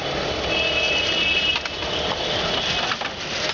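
Busy roadside street-food stall noise: traffic running behind scattered sharp clicks and knocks.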